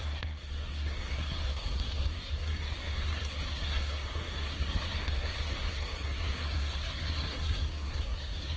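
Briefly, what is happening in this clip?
Stallion Centaur 250 Max motorcycle cruising at steady speed: its engine running under a constant low wind rumble on the helmet-mounted microphone.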